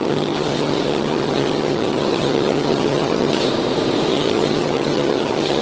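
Steady, even rushing wind noise with no rhythm or pauses.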